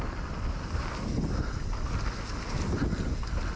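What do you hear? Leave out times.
Steady wind buffeting a camera microphone, with a heavy rumble and rattling from a mountain bike riding fast down a dirt trail.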